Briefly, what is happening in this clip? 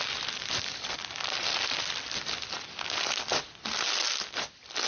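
Hands squeezing, pressing and pulling apart a thick grainy slime full of foam beads: a crackling, crinkling sound that swells with each squeeze and eases between them.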